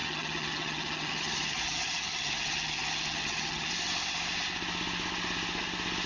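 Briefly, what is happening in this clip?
Single-cylinder diesel engine running steadily, driving a circular saw bench whose blade rips a log into planks.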